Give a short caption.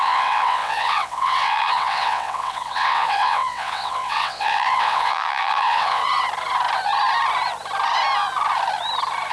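A flock of common cranes calling in flight: many overlapping trumpeting calls at once, with no pause.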